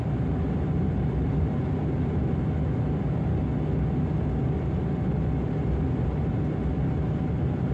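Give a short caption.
Aircraft engines running steadily, heard from inside the passenger cabin as the plane taxis: a low rumble with a constant whine through it.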